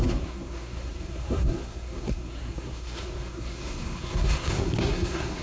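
Bodies thudding onto a training mat as a partner is taken down and pinned, with gi fabric rustling and knees shuffling between. One loud thud comes right at the start, a few softer knocks follow, and another sharp thud comes near the end.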